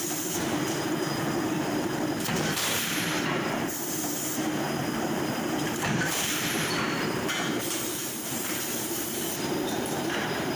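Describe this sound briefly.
Steady, loud machinery din in a hot forging shop.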